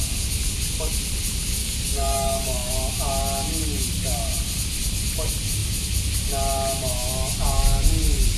Temples nearby, Cicada sounds
Binaural recordings
Sony PCM D50+ Soundman OKM II SoundMap20120706-32)